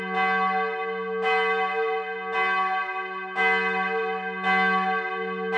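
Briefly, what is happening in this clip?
Church bells from a seven-bell peal ringing.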